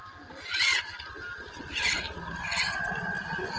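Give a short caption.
WPL C24 RC crawler truck working its way over timber logs.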